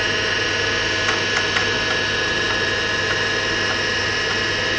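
Wyse 286 PC running as it boots from its 3.5-inch floppy drive: a steady electrical hum with several faint steady high tones, and a few faint ticks from the floppy drive as it reads.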